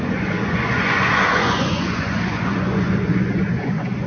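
A car passing by at highway speed: its tyre and engine noise swells to a peak about one and a half seconds in, then fades away.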